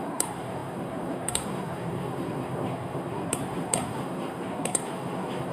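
Computer mouse buttons clicking, faint and sharp: a handful of single clicks and two quick double clicks spread over several seconds while selecting and cutting.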